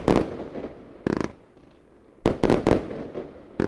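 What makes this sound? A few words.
fireworks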